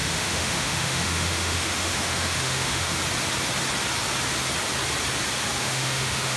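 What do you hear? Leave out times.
Several thin waterfalls pouring down a rock cliff: a steady, even rush of falling water.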